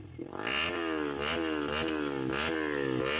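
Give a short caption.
A stationary motorcycle engine being free-revved again and again for an exhaust sound check.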